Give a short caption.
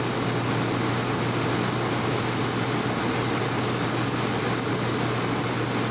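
Steady drone of running machinery with a low hum, unbroken and even.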